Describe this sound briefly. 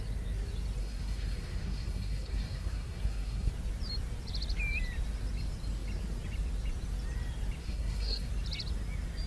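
Estuary salt-marsh ambience.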